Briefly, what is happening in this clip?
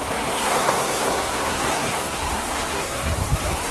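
Skis sliding over groomed snow make a steady rushing hiss, with wind rumbling on the microphone of a moving skier.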